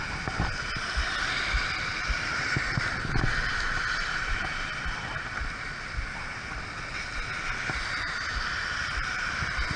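Motorized bicycle riding on a wet road in the rain: a steady rushing hiss of wind and water spray with the engine running underneath, and one knock about three seconds in.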